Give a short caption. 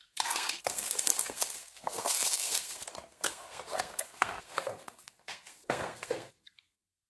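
Plastic packaging crinkling and rustling in irregular bouts as 3D-printer filament spools are handled and pulled out.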